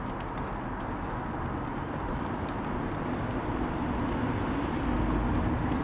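Wash mitt rubbing over a snow-foam-covered car body panel: steady soft swishing with faint ticks.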